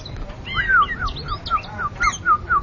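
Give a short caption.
Oriental magpie-robin (kacer) singing in its cage.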